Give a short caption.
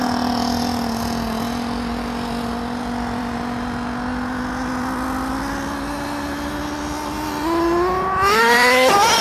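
Thunder Tiger ST1 radio-controlled truck's motor running, its pitch rising and falling as it is throttled, settling to a steady tone for long stretches.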